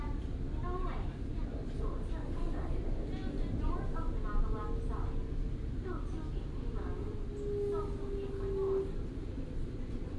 Guishan Dist., Taoyuan City - In the car
In the car, Taoyuan International Airport MRT, from National Taiwan Sport University Station to Chang Gung Memorial Hospital Station